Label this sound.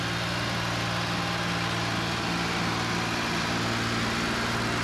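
tractor engine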